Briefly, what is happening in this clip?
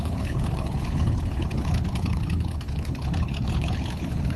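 Inboard engines of antique wooden runabouts running at low speed as the boats pass, a steady low rumble.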